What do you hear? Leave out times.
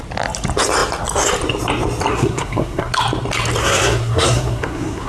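Close-miked mukbang eating: a person chewing pork and rice with the mouth open, many short wet clicks and smacks of biting and chewing.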